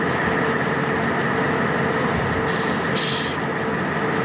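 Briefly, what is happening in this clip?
Diesel-electric freight locomotives running at a steady drone with fixed tones.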